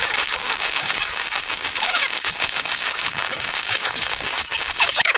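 Footsteps crunching through snow, a dense, irregular crackle of small clicks. Near the end comes a short falling squeak.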